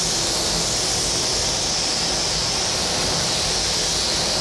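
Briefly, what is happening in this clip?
Gravity-feed paint spray gun on compressed air hissing steadily as it sprays paint onto a car's body panel.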